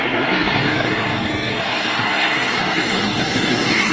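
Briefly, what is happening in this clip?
Airbus A321-211 airliner's CFM56 jet engines on approach and landing.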